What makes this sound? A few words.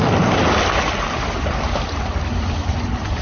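coots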